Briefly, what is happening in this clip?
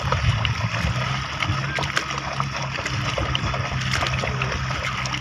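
Splashing and sloshing of a pair of bullocks' hooves and a plough dragging through a flooded, muddy paddy field, with many short splashes throughout.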